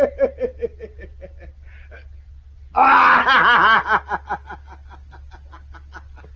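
A man laughing in quick repeated ha-ha pulses that trail off, then a second, louder burst of laughter about two and a half seconds in that slowly dies away. A steady low hum from the old film soundtrack runs underneath.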